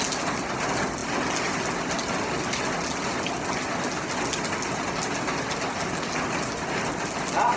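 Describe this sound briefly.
Steady rain shower falling on a wet street and rooftops, a constant even hiss of rain.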